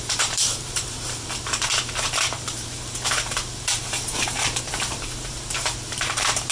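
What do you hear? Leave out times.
3x3 Rubik's cube being turned by hand in a speed solve.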